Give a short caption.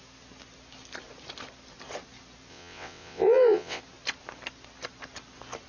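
Close-miked chewing of a Vienna sausage, a run of soft wet mouth clicks and smacks.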